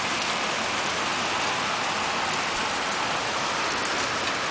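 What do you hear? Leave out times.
Hailstorm: hail and heavy rain pelting a balcony and the ground around it, a dense, steady hiss of countless small impacts.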